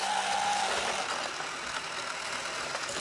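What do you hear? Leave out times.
A battery-powered Plarail toy Shinkansen whirring and rattling along plastic track.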